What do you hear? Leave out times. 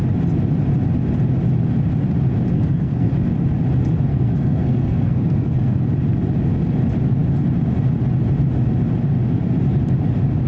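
Steady low roar of an Airbus A350-900's Rolls-Royce Trent XWB engines and rushing air, heard inside the cabin in flight shortly after takeoff.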